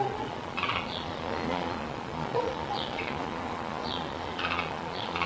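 House sparrow chirps: short, falling notes, about one or two a second, some coming in quick pairs.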